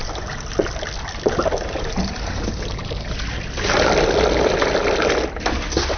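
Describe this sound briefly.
Hands mixing a watery cattle feed mash of corn, concentrate and soybean in a plastic tub, with a steady trickling, sloshing water sound and small wet squelches.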